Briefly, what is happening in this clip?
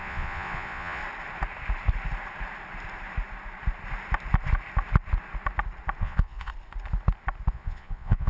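Mountain bike rolling over a rocky dirt trail: a steady rush of tyre and wind noise with constant low bumps and jolts.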